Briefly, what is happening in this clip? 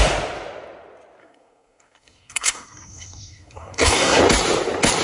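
SKS semi-automatic rifle firing six shots in two strings of three, each shot trailing off in a long echo.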